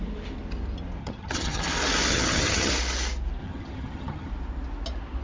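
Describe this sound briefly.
Espresso machine steam wand.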